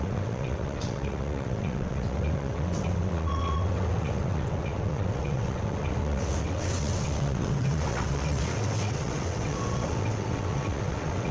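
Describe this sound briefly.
City bus running and driving along, heard from inside the cabin at the front: a steady low engine and road rumble with a regular light ticking.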